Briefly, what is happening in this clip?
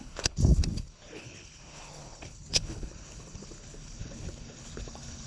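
Baitcasting rod and reel being handled and wound while fishing from a boat.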